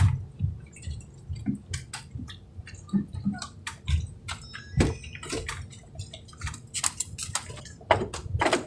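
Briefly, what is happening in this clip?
Irregular light clicks and knocks from a moored outrigger boat's deck and hull as a man walks barefoot along it carrying a sack, with water lapping at the hull.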